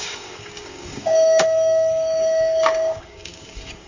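A single loud, steady beep about two seconds long, starting just over a second in, with two sharp clicks during it.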